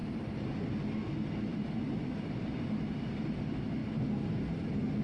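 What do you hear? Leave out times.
Mugunghwa-ho passenger train running at speed, heard from inside the carriage: a steady rumble of wheels on the rails.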